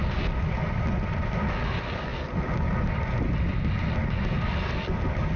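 Steady rumbling wind and road noise on the microphone of a moving road bike.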